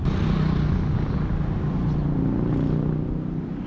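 A motor vehicle engine running close by, its pitch rising slightly about halfway through, over steady wind and road rumble from riding a road bike.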